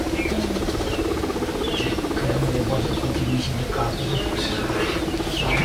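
Guinea pigs vocalising: a steady, finely pulsing purr with short, high, falling squeaks every second or so, more of them near the end.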